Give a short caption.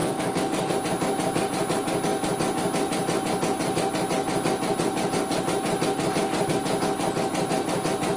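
CNY E900 computerized embroidery machine stitching a design, its needle running in a rapid, even rhythm over a steady motor hum.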